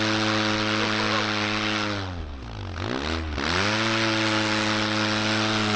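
Snowmobile engine running at high, steady revs under a steady hiss. About two and a half seconds in, the revs drop sharply twice in quick succession, then climb back to their earlier pitch.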